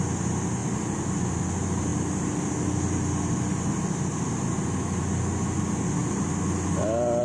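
Steady background noise with a faint low hum. About seven seconds in, a louder held pitched sound with overtones begins.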